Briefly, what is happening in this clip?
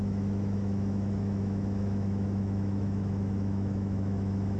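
Pitts S-1C biplane's piston engine and propeller running at steady high power, heard from inside the cockpit as an unbroken, constant-pitch drone.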